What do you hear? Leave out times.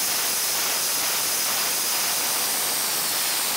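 Jet engine of a jet-powered fire truck running hard with flames blasting from its exhaust, a loud continuous roar.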